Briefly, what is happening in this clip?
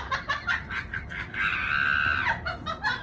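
A person laughing in quick, repeated bursts.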